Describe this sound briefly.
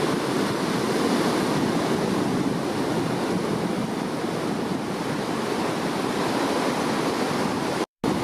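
Ocean surf breaking and washing in, a steady, loud wash of water noise.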